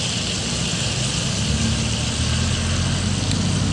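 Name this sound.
frying food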